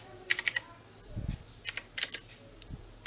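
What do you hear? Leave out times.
Computer keyboard being typed on: faint groups of a few quick key clicks, with short pauses between the groups.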